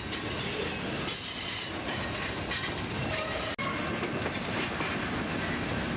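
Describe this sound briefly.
Freight cars rolling past close by: a steady rumble of wheels on rail with clickety-clack over the joints and intermittent high wheel squeal.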